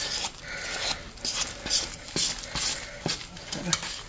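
A metal fork stirring and scraping a crumbly mix of wheat starch and boiling water in a stainless steel bowl, in soft, irregular strokes a few times a second.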